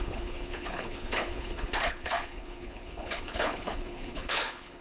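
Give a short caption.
Sharp metallic clanks and clicks from hand work at the coupling between two 115 series electric train cars, as the cars are joined, over a steady hum.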